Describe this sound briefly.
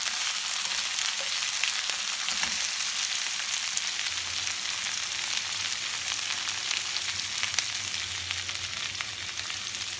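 Mixed vegetables (cauliflower, broccoli, okra, onion and capsicum) sizzling steadily in oil in a non-stick pan, with a few light taps and scrapes as a wooden spatula stirs them.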